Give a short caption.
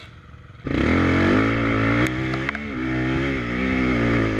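Off-road dirt bike engines revving on a wooded trail.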